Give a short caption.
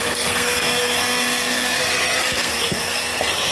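Stick blender running steadily with a constant motor whine, puréeing parsley, garlic and olive oil in a glass jar.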